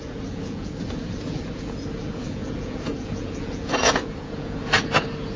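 A steady low hum with a few sharp knocks from a hand tool at work. The loudest knock comes about three and a half seconds in, followed by two quick ones close together a second later.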